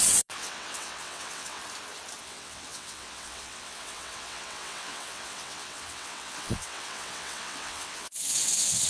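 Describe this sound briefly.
Heavy rain falling, a steady hiss of water.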